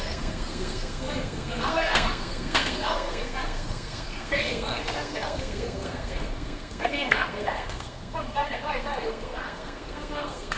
Zhunan Station, 苗栗縣竹南鎮 - Walk into the station
Walk into the station, Escalator